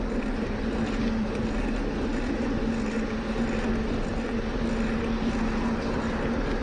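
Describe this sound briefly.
Steady rush of wind and rolling noise on a moving action camera's microphone.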